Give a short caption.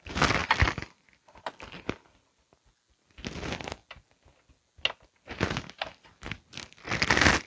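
Hands plugging cables into a desktop PC's hard drive and boards: irregular clicks, knocks and rustles of plastic connectors and cables, with short quiet gaps.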